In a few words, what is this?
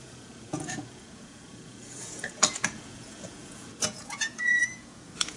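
pot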